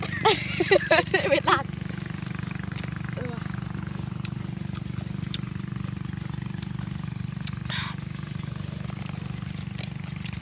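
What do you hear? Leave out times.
A motor running with a steady low hum, unchanging throughout.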